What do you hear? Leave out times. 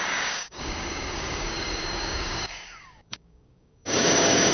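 Dyson cordless handheld vacuum running, a steady rushing noise with a thin high whine, in short cut-together shots.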